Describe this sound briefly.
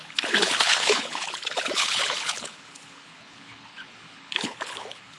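Hooked largemouth bass thrashing and splashing at the water's surface during the fight. There are three bouts of splashing.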